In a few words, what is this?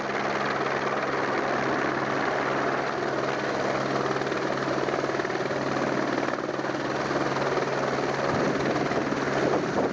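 helicopter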